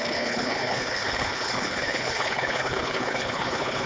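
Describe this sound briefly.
Yamaha RX-King 135cc single-cylinder two-stroke motorcycle engine running while riding.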